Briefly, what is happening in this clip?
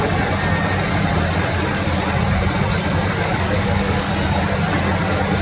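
Diesel engines of Komatsu PC210 hydraulic excavators running steadily under working load as they dig, a constant low hum with no distinct bucket impacts.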